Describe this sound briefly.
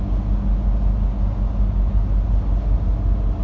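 Tug boat's engines running with a steady low drone and hum, heard from inside the wheelhouse.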